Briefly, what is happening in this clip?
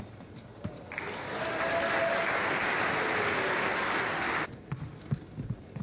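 Tennis ball struck back and forth with a shoe squeak on an indoor hard court.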